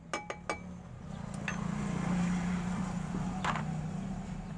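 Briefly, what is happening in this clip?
About six sharp hammer taps on the metal hub cap of a Bajaj RE front brake drum, each ringing briefly, tapping the cap into place.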